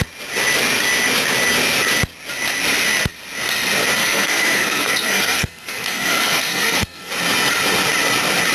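Passenger coaches behind a steam locomotive rolling past close by. It is a loud, noisy rush, broken every second or two by brief drops and sharp clicks.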